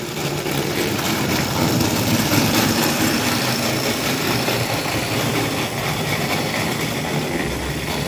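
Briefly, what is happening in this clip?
Bing clockwork tinplate O-gauge locomotive running with its train: the wound spring motor whirring and the metal wheels clattering on tinplate track in a steady mechanical run.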